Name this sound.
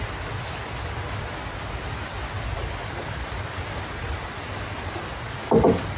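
room tone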